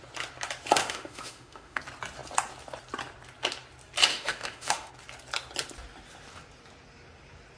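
Black plastic side-dish trays being unpacked by hand: the banded stack pulled apart and the trays handled, giving a run of irregular sharp plastic clicks and crinkles that die away about two-thirds of the way through.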